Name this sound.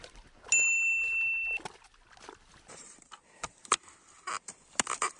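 beep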